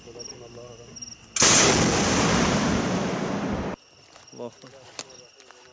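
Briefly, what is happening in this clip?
Two Grad rocket launches.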